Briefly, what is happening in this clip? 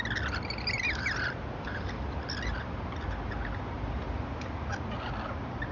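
Rainbow lorikeet calls.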